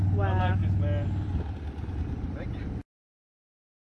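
A vehicle engine idling with a steady low drone, with a brief spoken word or two over it; the sound cuts off abruptly to silence about three seconds in.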